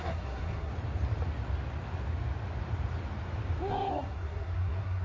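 Steady rush of a shallow river flowing over stones, with a low rumble under it. About four seconds in, a short hooted 'ooh' from a man's voice, rising then falling.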